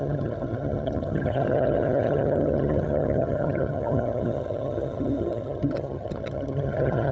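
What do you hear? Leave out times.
Scuba diver's regulator breathing heard underwater.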